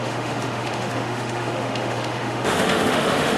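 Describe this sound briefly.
Water trickling down through a homemade evaporative cooler's pad and dripping into the reservoir below, over a steady electric motor hum.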